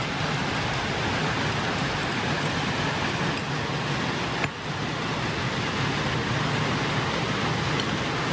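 Steady hiss of heavy rain, with a brief tick about halfway through.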